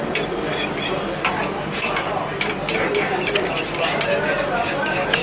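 Metal kitchen utensil clicking irregularly against a dish, several quick strikes a second, as food is stirred or beaten by hand.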